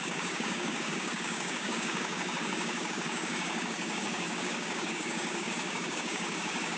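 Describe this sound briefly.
A stationary engine running at a steady speed, driving a belt-driven crop-processing machine whose rotor runs with an even, unbroken mechanical noise.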